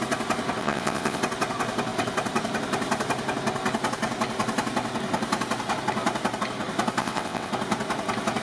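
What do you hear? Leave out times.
Advance steam traction engine working hard under load on a belt-driven dynamometer: a rapid, even run of exhaust beats from the stack over the engine's mechanical clatter.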